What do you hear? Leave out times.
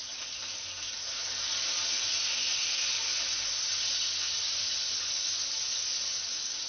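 Pointed gourd slices sizzling in hot oil in a metal kadai, with a few light clicks of a metal spatula turning them against the pan.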